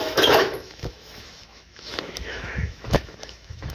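A storm door being opened and let swing shut, with footsteps: a loud rustling burst in the first second, then a few sharp clicks and knocks, the sharpest about three seconds in.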